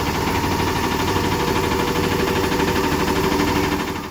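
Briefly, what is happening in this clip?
Flatbed tow truck running steadily as its hydraulic winch pulls a car up the tilted bed.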